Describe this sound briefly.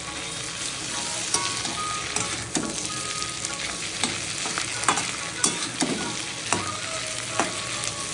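Sliced bitter gourd sizzling in hot oil in a metal wok, with a metal spatula stirring it and clicking and scraping against the pan many times.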